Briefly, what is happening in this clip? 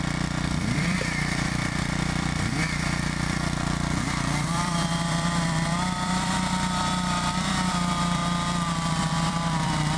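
A small engine running steadily at an even speed.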